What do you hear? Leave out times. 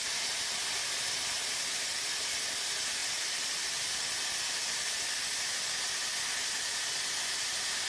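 Flameweld 50-amp air plasma cutter cutting through 4 mm steel plate at 35 amps on 110 volts.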